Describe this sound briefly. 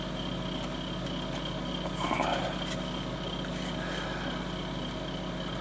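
Steady background hum.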